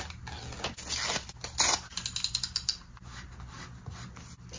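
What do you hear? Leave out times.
Scissors cutting paper: scattered single snips and quick runs of snips, with quieter handling sounds in between.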